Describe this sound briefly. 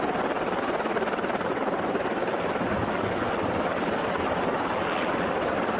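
Helicopter running on a ship's helideck: a steady, loud rotor and engine noise that holds level throughout.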